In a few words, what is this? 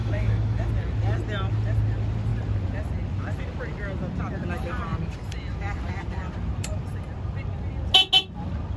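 boat engine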